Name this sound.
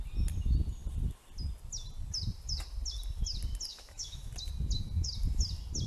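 bird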